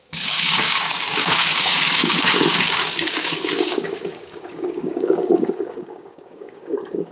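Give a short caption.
Hot cooking water and boiled greens poured from a pot into a colander in a kitchen sink.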